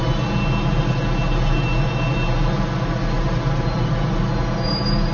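Steady hum and hiss of background noise with no speech, joined by a faint thin high tone for a couple of seconds about half a second in.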